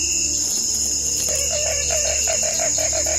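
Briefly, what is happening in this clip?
Night chorus of insects: a steady high-pitched trill like crickets.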